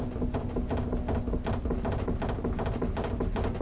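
Rapid, irregular wooden knocking and rattling, several knocks a second, as plywood panels of a loft platform are worked and rocked to pry a piece loose.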